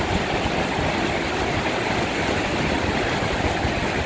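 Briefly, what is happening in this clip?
Whitewater rapids rushing steadily over rocks.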